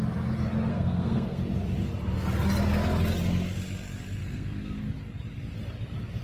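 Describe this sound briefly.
A motor vehicle passing.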